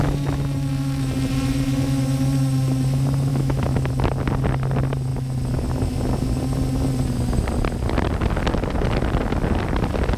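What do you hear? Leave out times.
DJI F550 hexacopter's six motors and propellers buzzing in flight.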